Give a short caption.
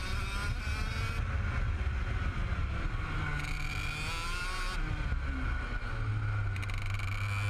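IAME X30 Super 175cc single-cylinder two-stroke kart engine at racing speed, revving up and falling back again and again as it is driven around the track.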